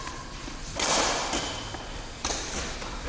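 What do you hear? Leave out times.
Badminton rackets striking a shuttlecock in a doubles rally.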